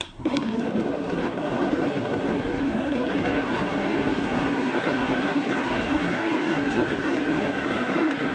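Vitamix blender motor starting up about half a second in, then running steadily at high speed as it blends coconut meat with coconut water into coconut milk, a wooden spoon pushed through the lid working the thick mix down onto the blades.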